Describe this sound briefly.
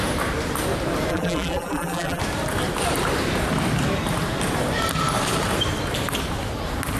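Table tennis ball clicking off paddles and table in a rally, with scattered sharp ticks, a few short high squeaks, and voices echoing in a large sports hall.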